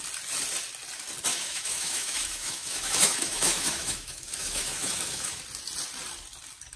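Clear plastic packaging bag crinkling and rustling as it is handled and opened and an accessory is pulled out of it. The crinkling dies away a little over a second before the end.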